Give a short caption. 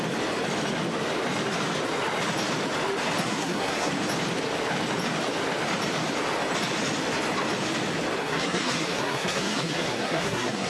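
Loaded grain hopper wagons of a long freight train rolling past, a steady rumble of steel wheels on rail with faint clacks over the rail joints.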